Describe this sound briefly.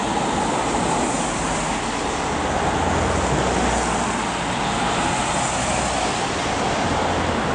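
Heavy rain hissing on wet pavement.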